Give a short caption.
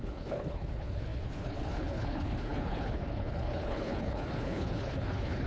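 City street traffic heard from a moving bicycle: a steady rumble of passing cars and trucks, with wind buffeting the microphone.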